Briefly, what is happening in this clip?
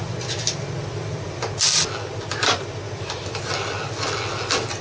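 A few sharp knocks from handling.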